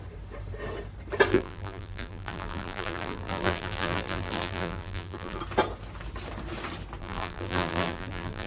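Clothes and plastic bags rustling as garments are handled and packed, with a few sharp knocks along the way.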